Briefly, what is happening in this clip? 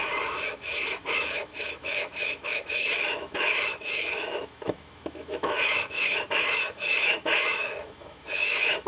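Hand filing on steel.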